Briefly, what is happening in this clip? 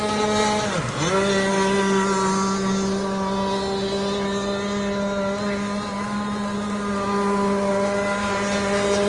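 Zenoah two-stroke engine with a Trevor Simpson reed-valve bottom end, running at high revs in an RC gas boat speeding across the water. It makes a steady high buzz.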